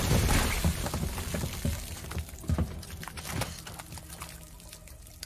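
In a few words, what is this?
dripping slime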